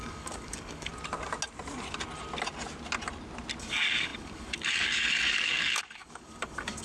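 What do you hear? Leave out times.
Plastic clicks and knocks from handling a Cadillac CUE radio center stack while its wiring connectors are unplugged from the back.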